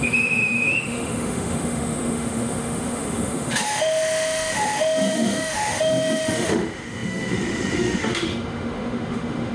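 JR Kyushu 787 series door chime sounding a short tone three times in a row, over a hiss, as the sliding door closes; about a second and a half after the chime stops, the door shuts with a single thump.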